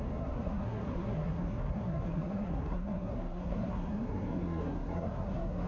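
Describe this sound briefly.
1980 Porsche 911 SC's 3.0-litre air-cooled flat-six under full racing load, its pitch climbing again and again as it is driven hard through the gears. Very loud, with road and wind noise beneath it.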